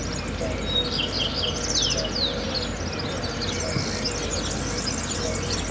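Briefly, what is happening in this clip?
Small songbirds chirping and singing in short high phrases and quick trills, on and off throughout. Beneath them.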